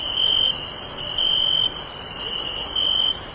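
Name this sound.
cricket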